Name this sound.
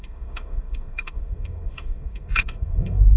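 turn signal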